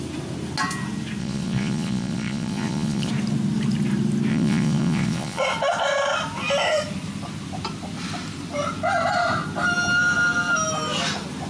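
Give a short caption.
A rooster calling.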